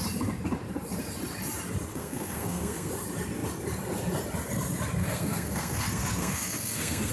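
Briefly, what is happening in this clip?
Double-stack container well cars of a freight train rolling past at speed: a loud, steady rumble and clatter of steel wheels on rail, with a high hiss over it.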